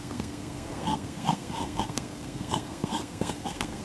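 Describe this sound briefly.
Pencil scratching on paper in many short, quick strokes, with a few sharper taps along the way and a faint steady hum underneath.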